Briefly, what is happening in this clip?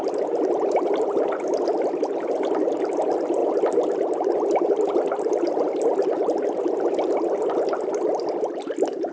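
Air bubbling steadily in an aquarium: a continuous dense stream of small bubbles popping and gurgling at the water surface.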